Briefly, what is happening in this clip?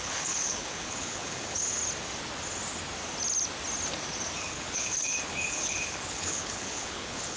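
Flock of Bohemian waxwings calling: many high, thin ringing trills overlapping almost without a break.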